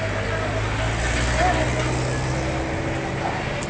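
A motor vehicle's engine running with a steady low hum, over street noise.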